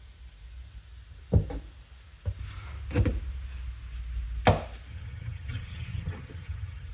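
A few scattered knocks and taps of a woodworker handling pieces and tools, the loudest about four and a half seconds in, over a low steady hum.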